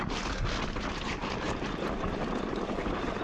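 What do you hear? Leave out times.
Mountain bike riding down a loose, rocky trail: tyres crunching over stones, with constant rattling and knocking from the bike as it jolts over the rocks.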